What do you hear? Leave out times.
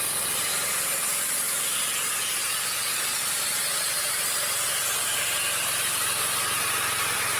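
Small diesel engine of a portable chain sawmill running steadily with no log in the cut, along with a dense mechanical clatter from the machine.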